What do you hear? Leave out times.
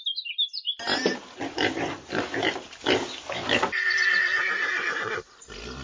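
A string of short, unrelated animal-call recordings cut abruptly one into the next, among them several series of high, arched chirping calls.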